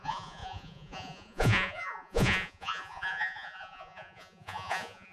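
Two loud slaps a little under a second apart, about one and a half seconds in, from paper plates of cream being pushed into faces, amid girls' laughter.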